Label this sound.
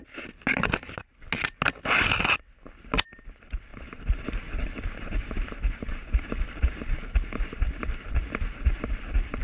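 dog footsteps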